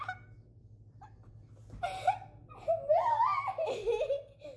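Young girls laughing and giggling in bursts: a short burst at the start, another about two seconds in, and a longer stretch of laughter from about three seconds in until near the end.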